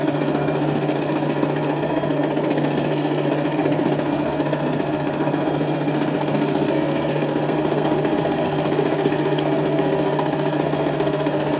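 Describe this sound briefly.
Super 8 film projector running during the film's transfer: a steady mechanical whirr and rattle from its motor and film transport, unchanged throughout.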